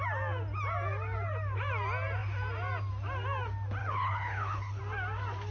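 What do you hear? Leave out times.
A litter of newborn Labrador Retriever puppies whimpering and squealing together, many high, rising-and-falling cries overlapping without a break, over a steady low hum.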